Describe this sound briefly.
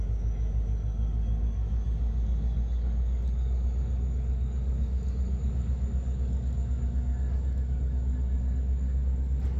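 EMD SD70M diesel-electric locomotive running at low speed as it moves a train of empty covered grain hoppers: a steady low engine rumble with wheel and car clatter and a thin high squeal that drifts in pitch.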